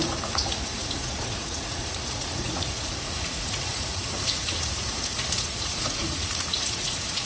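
Carrot sticks frying in hot oil with mustard seeds and dried red chillies: a steady sizzle with scattered small crackles.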